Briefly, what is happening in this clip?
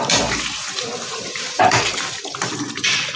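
Yogurt chicken curry bubbling in an open pan, with a metal spoon clicking and scraping against the pan a few times.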